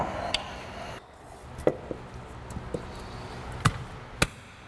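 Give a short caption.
Hand tools and metal engine parts knocking and clinking during engine reassembly: a dozen or so sharp, irregular knocks.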